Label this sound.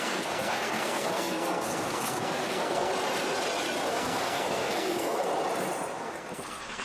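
steam train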